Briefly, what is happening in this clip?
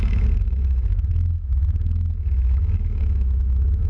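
Quad bike (ATV) engine running steadily as the quad is driven along a muddy track, heard close up from the machine itself as a low rumble.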